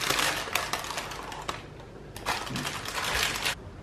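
Baking paper crinkling and rustling in two bursts as a slab of brownie is lifted out of its baking tin by the paper lining.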